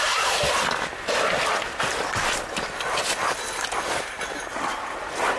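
Irregular rustling and scuffing of clothing against the shelter's tarp and debris as a person crawls into a low log shelter, with a few small sharp knocks and clicks.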